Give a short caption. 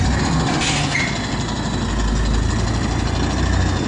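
A mini tractor's engine running steadily.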